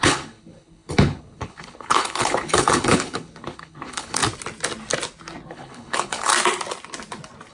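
Plastic ground-turkey package being cut open with a knife and its plastic wrapper pulled off: crackling and crinkling in clusters of quick clicks with short pauses between, dying away near the end.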